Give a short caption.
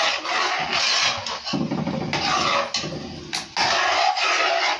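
Metal spoon stirring thick oats porridge in an aluminium pot, scraping and rubbing against the bottom and sides in an uneven run of strokes with small knocks.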